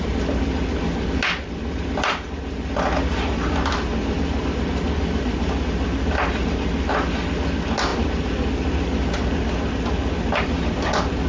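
Several light knocks at irregular intervals as broccoli florets are dropped into a pan of diced chicken, over a steady low background hum.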